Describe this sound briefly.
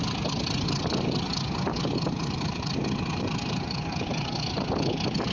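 Passenger train running, heard from on top of a carriage: a loud, steady rumble with continuous rattling of the wheels and cars on the rails.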